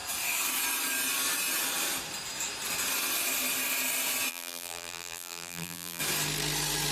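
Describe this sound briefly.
In-shell peanuts rustling and rattling as a hand stirs them in a filling-machine hopper.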